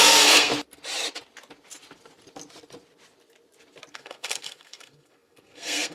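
Cordless drill driver whirring briefly at the start as it drives a screw into a stainless-steel soft-close cabinet hinge, then faint scattered clicks and handling of the hinge and screws.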